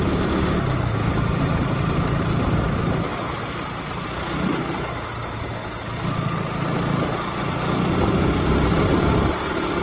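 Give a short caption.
KTM RC sport bike's single-cylinder engine running under way on a dirt track. The revs climb and fall back again and again as the throttle opens and closes, over a steady rushing noise.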